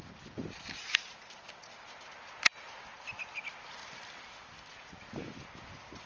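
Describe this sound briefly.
Horse walking under a rider on a sand arena: muffled hoofbeats in the sand.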